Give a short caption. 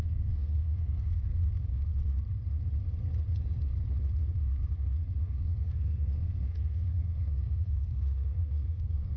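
Wind buffeting the microphone of a camera riding along on a moving road bike: a steady low rumble.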